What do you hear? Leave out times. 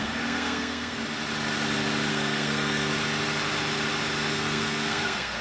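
Jeep Wrangler JL engine starting: a burst of starter cranking.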